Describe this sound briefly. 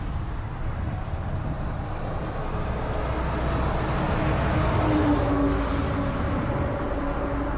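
Steady, loud rush of water flowing out below the Schiffenen dam.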